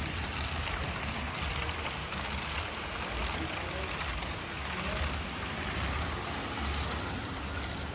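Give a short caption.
Model train running on the layout track: a steady rumble with quick clicking over the rails, over the hum of the room.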